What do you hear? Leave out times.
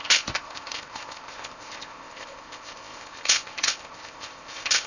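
Pneumatic nail gun firing nails into a wooden door frame: about eight sharp shots in two clusters, with a pause between them.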